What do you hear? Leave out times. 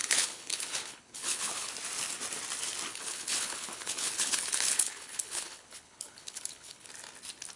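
Plastic postal mailer being opened and the plastic-wrapped contents handled: continuous crinkling and rustling of plastic with many small sharp crackles.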